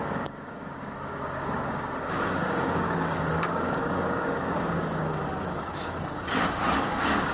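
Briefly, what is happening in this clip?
Truck-mounted crane's diesel engine running as the boom hoists a transformer, its speed rising and falling with the lift.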